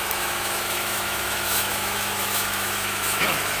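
Electric water pump of an aquaponics system running, a steady hum with water flowing through the tanks.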